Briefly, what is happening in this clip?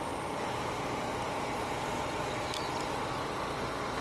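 Steady hum of road traffic with a motor vehicle engine running, even and unbroken.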